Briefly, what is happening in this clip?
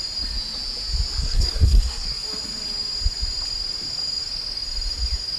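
Steady high-pitched chorus of insects, with a faint pulsing layer above it. A few low thumps and rumbles.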